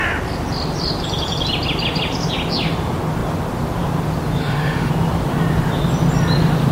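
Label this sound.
crow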